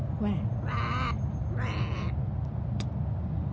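A bird giving three short, harsh calls about a second apart, over a steady low rumble.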